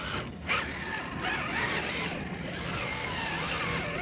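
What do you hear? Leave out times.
Vanquish VS4-10 Phoenix 1/10-scale RC rock crawler climbing over rock.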